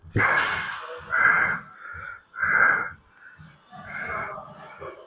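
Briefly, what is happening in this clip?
A man's short, strained breaths out, one with each rep of a cable overhead triceps extension.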